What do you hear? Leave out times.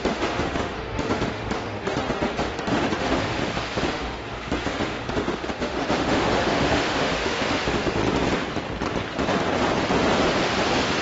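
Aerial fireworks display in a dense, continuous volley.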